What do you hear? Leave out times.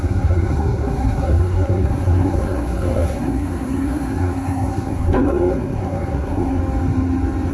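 Diesel engine of a hydraulic excavator running steadily under working load while digging wet soil, with a deep hum and tones that shift a little as it works.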